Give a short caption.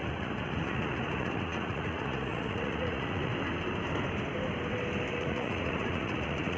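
Combine harvester running steadily while its header cuts standing ripe rice: an even, dense mechanical noise from the engine and the working header, with no let-up.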